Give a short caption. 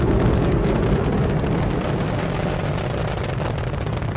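Rocket launch.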